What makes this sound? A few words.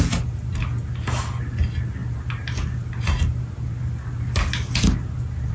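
clicks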